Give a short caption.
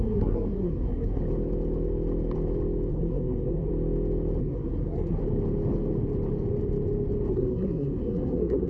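Polaris 1000 XP UTV's twin-cylinder engine running under way, holding a nearly steady speed with small rises and dips in pitch.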